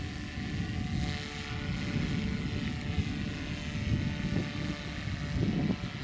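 Gusty wind buffeting the microphone, with a faint steady hum of several tones under it.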